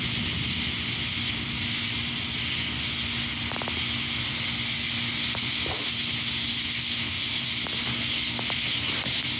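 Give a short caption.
A chorus of night insects keeps up a steady high buzzing.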